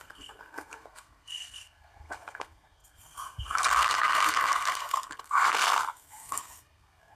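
Handling noise from a small plastic pot filled with decorative pebbles: soft crackles and clicks as the stones are pressed and shifted, then two loud crunching, rustling stretches about three and a half seconds in and just after five and a half seconds in.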